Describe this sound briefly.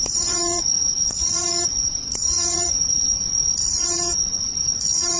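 Hayashi-no-umaoi katydid (Hexacentrus japonicus) singing.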